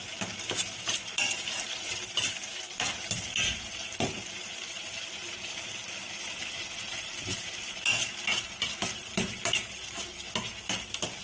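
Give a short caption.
A metal spoon scraping and clinking against a steel pan in spells of quick strokes as curdled milk is stirred and cooked down into milk kova, over a steady faint sizzle from the pan.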